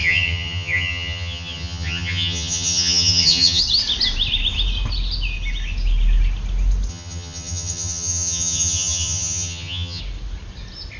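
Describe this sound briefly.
Several birds singing, a busy mix of repeated chirps and quick trills, over a faint background hiss.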